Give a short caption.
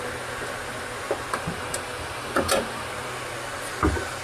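About six sharp metal clicks and taps as fingers work a small bushing and clip off a shaft inside a Ricoh DX2430 duplicator.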